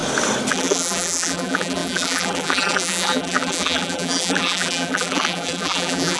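Close-up chewing of a mouthful of braised sandfish roe, the sticky eggs popping between the teeth. From about halfway in there are sharp clicks, nearly one a second.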